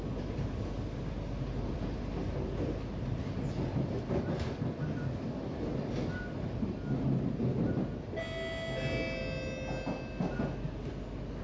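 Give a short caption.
Cabin noise of an SMRT C151B (Kawasaki-Sifang) electric train running on the East-West Line: steady rumble of wheels on rail and running gear.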